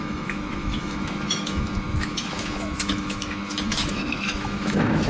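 Metal spoons clinking and scraping against ceramic bowls and plates as people eat rice, in light scattered clicks. A short, louder thud comes about five seconds in.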